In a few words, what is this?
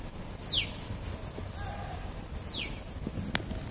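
animal call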